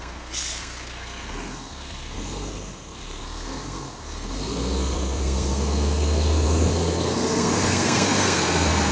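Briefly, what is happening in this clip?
Iveco Acco garbage truck's diesel engine running.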